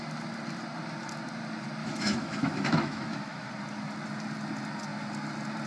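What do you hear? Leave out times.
Large wheel loader's diesel engine running under load while its brush rake pushes through scrub, the engine note dipping and rising as it works.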